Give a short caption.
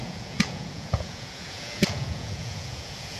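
Aerial fireworks shells bursting: about a dozen sharp bangs at irregular intervals.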